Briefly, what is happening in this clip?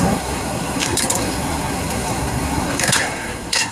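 Clinks, clicks and knocks of metal parts and hand tools being handled while a small engine is reassembled, over a steady low background noise.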